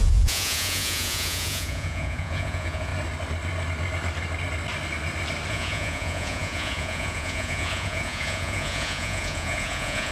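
Loud hiss of escaping air that cuts off sharply about one and a half seconds in, followed by a softer steady hiss with a faint high whine.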